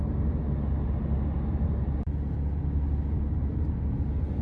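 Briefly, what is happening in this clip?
Steady low rumble of a taxi driving at speed, heard from inside the cabin: tyre and engine noise.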